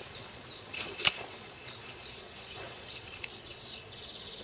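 Small birds chirping and twittering in short, high, downward-sliding notes, with a rapid buzzy trill near the end. A single sharp click sounds a little over a second in.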